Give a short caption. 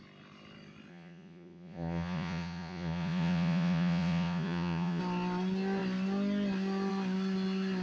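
Two-stroke chainsaw held at high revs.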